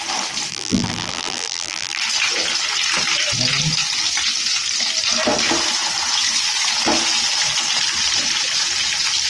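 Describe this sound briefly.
Masala-coated snakehead fish frying in hot oil in a metal kadai: a steady hissing sizzle that starts suddenly as the fish goes into the oil. Now and then a fork clinks and scrapes against the pan as the fish is turned.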